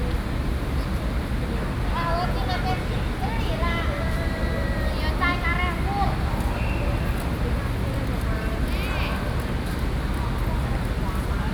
Xuecheng Rd., Sanxia Dist., New Taipei City - In the Plaza
In the Plaza Community, Traffic Sound, Child, Dogs barking
Binaural recordings, Sony PCM D50+Soundman okm